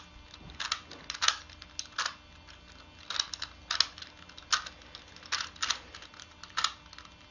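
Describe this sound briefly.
Plastic Megaminx puzzle being turned by hand: its faces click and clack in quick runs of turns.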